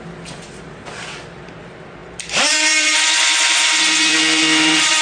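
Makita cordless die grinder fitted with a Kutzall ball-nose rasp, switched on a little under two and a half seconds in after faint handling noise: it spins up with a quick rising whine, then runs at full speed with a loud, steady high-pitched whine.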